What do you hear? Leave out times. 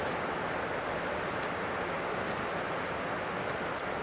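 A steady, even rushing noise, with a few sharp clicks and clacks from eating by hand.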